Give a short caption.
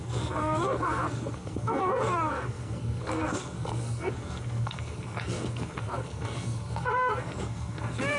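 Newborn boxer puppies squealing: several short, high cries that rise and fall in pitch.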